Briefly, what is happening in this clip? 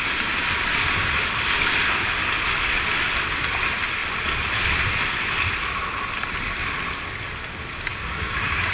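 Rushing river rapids around a kayak.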